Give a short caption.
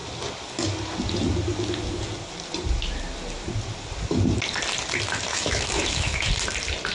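Corn pakoras deep-frying in hot oil in a kadhai: a steady dense sizzle and crackle of popping oil.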